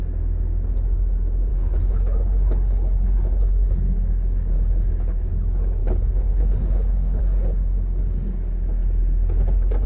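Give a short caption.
Jeep Wrangler TJ's 4.0-litre inline-six running, a deep steady rumble that grows a little louder as the Jeep moves off.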